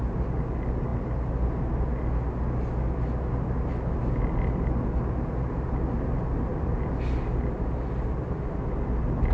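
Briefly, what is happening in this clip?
Car driving along a city street: steady engine and tyre rumble, with a few brief knocks scattered through.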